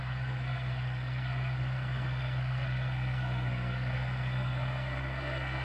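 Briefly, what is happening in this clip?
Iseki NT548F tractor engine running steadily under load as the tractor drags a bed-forming plate through tilled soil, growing gradually louder as it approaches.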